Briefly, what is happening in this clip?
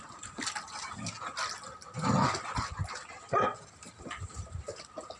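Tibetan mastiff puppies lapping and splashing water in a shallow plastic paddling pool, with small scattered splashes throughout.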